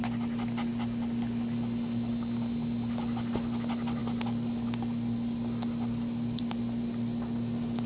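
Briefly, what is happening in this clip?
Mother dog panting after whelping.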